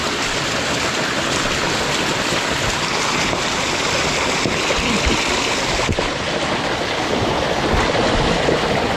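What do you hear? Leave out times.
Creek water running and splashing through a narrow sandstone slot.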